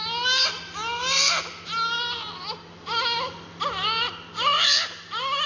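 A newborn baby a couple of minutes old crying, a string of short wails about one a second. A steady low hum runs underneath.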